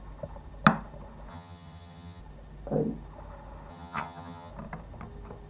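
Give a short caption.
Clicks and taps of a compact disc being pressed and shifted on the plastic tray hub of a CD digipak.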